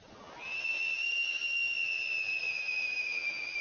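Ground firework's whistle charge burning: a hiss builds up, then about half a second in a shrill steady whistle comes in and slowly sags in pitch, with the hiss of the burning powder under it.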